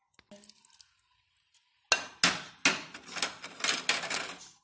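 A dense run of knocks and clatter, about two seconds in and lasting nearly three seconds, as chopped tomatoes are tipped from a bowl into an earthenware handi and the bowl knocks on the clay pot.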